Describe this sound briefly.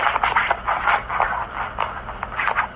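Pomeranian puppy's claws scratching and scrabbling on a quilted fabric mattress pad as it paws at a small ball, in several rapid flurries with short pauses between them.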